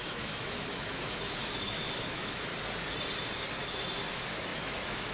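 Heavy rain falling in a steady hiss, with traffic on the wet road beneath it.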